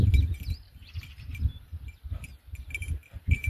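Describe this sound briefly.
A small bell tinkling almost without a break, over uneven low rumbling on the microphone.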